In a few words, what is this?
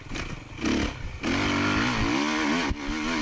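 dirt bike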